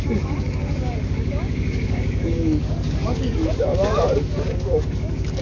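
An engine idling steadily, a low, even throb, with people talking in the background.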